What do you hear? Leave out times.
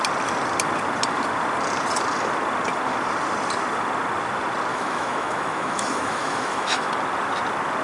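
Small stainless wood-gasifier camp stove burning with a steady rush of flame, with scattered sharp crackles of burning wood at irregular moments.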